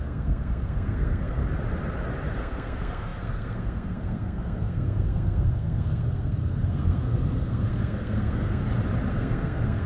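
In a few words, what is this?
sea waves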